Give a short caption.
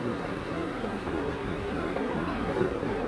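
CFMoto NK400 parallel-twin engine running at a steady cruising speed, its pitch holding level, with wind rush underneath.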